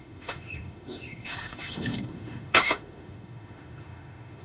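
Thin curry bubbling in a steel kadai over a flame, with a single loud, sharp clack about three seconds in.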